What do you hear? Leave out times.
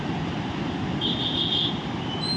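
Steady outdoor traffic noise with vehicle horns tooting briefly a few times.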